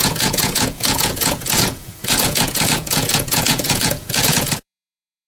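Typewriter typing: a quick run of keystroke clacks with a short lull about halfway, stopping suddenly a little after four and a half seconds in.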